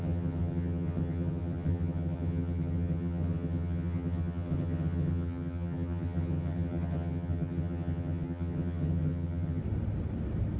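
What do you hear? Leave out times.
Steady cabin noise of a car cruising at motorway speed: a constant low rumble of tyres and engine.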